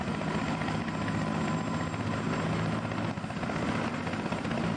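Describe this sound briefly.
Airbus AS350 AStar single-engine turbine helicopter running on the ground before lift-off, main and tail rotors turning. The sound is steady.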